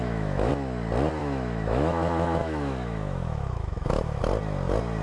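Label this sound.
motorcycle engine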